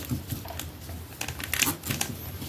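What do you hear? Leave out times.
Hands posing a large plastic action figure: scattered clicks, creaks and rubbing of its plastic joints and parts as the limbs are moved.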